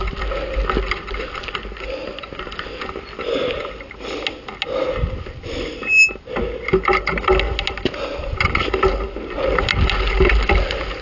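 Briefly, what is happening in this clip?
Bicycle rolling along a rough carriage road, heard from a handlebar-mounted camera: steady tyre rumble and wind on the microphone, with sharp rattling clicks and knocks from the bike and mount over bumps.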